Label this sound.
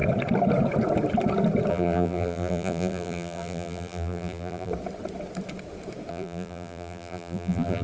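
scuba bubbles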